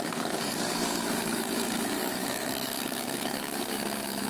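Farm tractor diesel engines running steadily.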